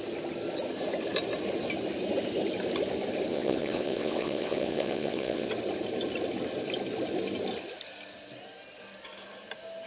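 Liquid pouring and splashing into a plastic tub as it fills, a steady rush that stops abruptly about seven and a half seconds in.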